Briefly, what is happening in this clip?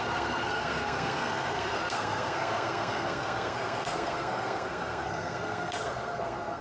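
Clausing gang-head drill press with several heads running at once: a steady whir of the 3/4 HP three-phase motors and spindles, with the spindle bearings on a few heads sounding a little rough, which the seller judges does not affect function.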